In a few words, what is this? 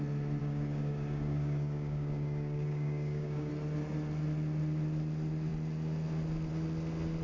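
outboard motor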